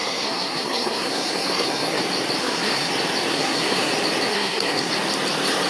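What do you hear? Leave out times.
A steady chorus of insects trilling, a rapid pulsing high whirr over a constant background hiss.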